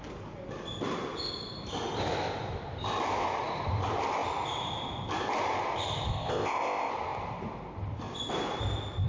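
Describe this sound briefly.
Squash rally.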